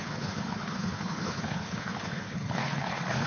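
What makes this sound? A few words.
ATV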